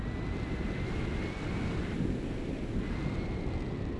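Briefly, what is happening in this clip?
Wind rushing and buffeting over the camera's microphone during a paragliding flight. A thin high whistle comes and goes several times, each time rising and falling gently in pitch.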